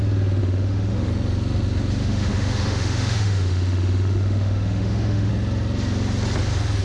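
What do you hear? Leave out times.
CFMoto CForce 800 ATV's V-twin engine running as it rides a dirt trail, the engine note rising and falling with the throttle.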